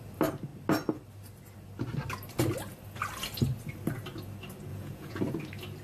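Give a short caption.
Kitchen knife scraping and cutting small fresh sardines on a tray.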